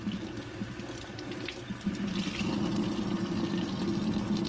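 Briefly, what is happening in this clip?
Kitchen tap running onto a sponge being squeezed and rinsed in a stainless steel sink, the splashing swelling and easing as the sponge is worked.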